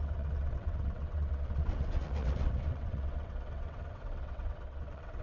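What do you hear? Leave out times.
Cab of a Maruti Suzuki Super Carry mini truck on the move: its 793 cc two-cylinder turbo-diesel engine running with a steady low rumble under road noise.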